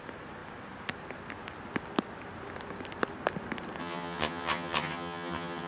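Rain falling: scattered, irregular sharp drip ticks over a steady hiss, growing denser and a little louder about halfway through.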